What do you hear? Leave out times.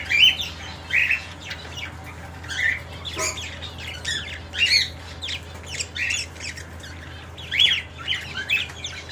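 Budgerigars chirping.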